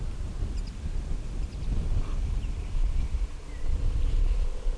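Wind buffeting an outdoor microphone: an uneven, gusting low rumble that grows somewhat stronger, with a few faint high chirps.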